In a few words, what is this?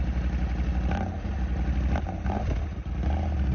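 motorcycle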